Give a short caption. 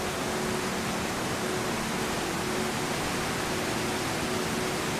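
Mountain river rushing over rocks in rapids: a steady, loud wash of white water.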